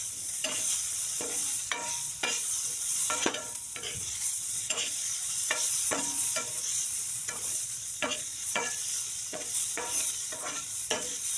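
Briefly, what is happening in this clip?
Diced vegetables sizzling in oil in a pan, with a steady frying hiss, while a spoon stirs them and scrapes and knocks against the pan many times.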